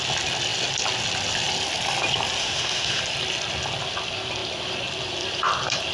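Sugar syrup boiling in an aluminium pan, a steady bubbling hiss, with milk just stirred in to bring the impurities up as scum. A few light clicks, and a louder knock about six seconds in.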